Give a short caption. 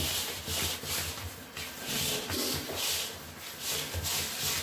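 Hands pressing and stretching pizza dough across a metal pizza pan: irregular rubbing and scraping strokes, with a few sharper knocks.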